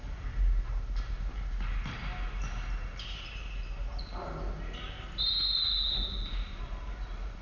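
Futsal being played on a wooden sports-hall floor: scattered knocks of the ball being kicked and bouncing, and shoe squeaks, the longest a high squeal of about a second about five seconds in, over a steady low hum.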